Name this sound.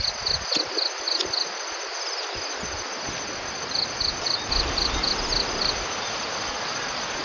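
insect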